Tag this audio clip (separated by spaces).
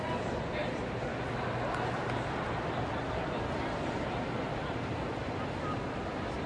Central Trains ambience Train Public City York Main